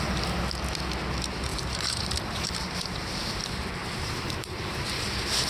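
Hand-handling noise of a small bass and a hanging fish scale: scattered small clicks and rustles, with one sharper click about four and a half seconds in.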